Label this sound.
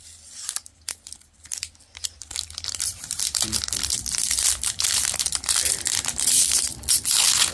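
card pack wrapper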